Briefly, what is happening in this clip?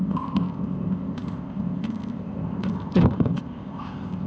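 Motorboat engine running steadily on the water.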